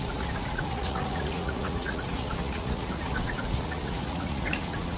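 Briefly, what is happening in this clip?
Steady rain falling on rainforest foliage: an even, unbroken hiss with many separate drop hits scattered through it.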